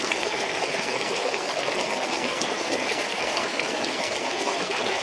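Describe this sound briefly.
Steady, faint trickling of running water, an even hiss with no breaks.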